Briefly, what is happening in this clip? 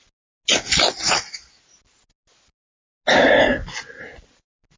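A hand tool scraping and cutting into soil and roots at the base of a banana sucker: two quick runs of three short strokes.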